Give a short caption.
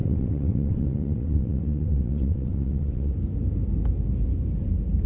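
Airliner cabin noise as the jet rolls along the ground after landing.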